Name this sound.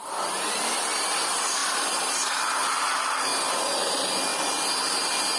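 air blower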